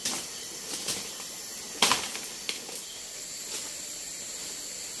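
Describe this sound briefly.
Steady high-pitched drone of forest insects, with scattered sharp clicks and knocks throughout.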